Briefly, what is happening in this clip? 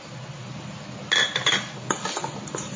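A metal spoon stirring marinated paneer cubes in a stainless steel bowl.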